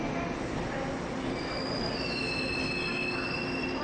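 A four-car EMU500 electric multiple unit rolling slowly into the platform, its running noise steady, with thin high-pitched squeals from its steel wheels that come in and fade over the rumble as it slows.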